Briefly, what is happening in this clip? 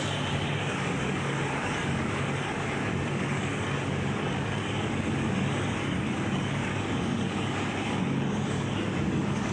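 Plastic film recycling washing line running: a steady industrial machine noise with a low motor hum.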